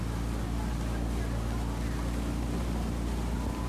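Small motorboat's engine running steadily, a low even hum heard from on board, with wind and water noise over it.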